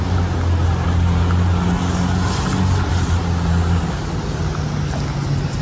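A motor engine running steadily with a low drone over outdoor street noise. It becomes quieter about three and a half seconds in.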